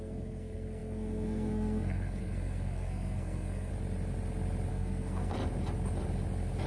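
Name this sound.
engine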